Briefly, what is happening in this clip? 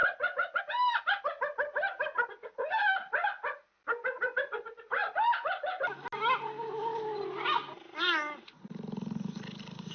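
Wild animal calls.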